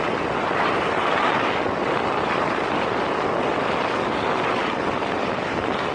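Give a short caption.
Steady rushing noise of fast travel along a snow-covered road, like wind and rolling noise, even throughout with no engine or propeller tone standing out.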